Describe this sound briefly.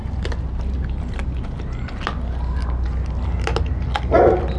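Doberman chewing raw meat: scattered sharp clicks of teeth.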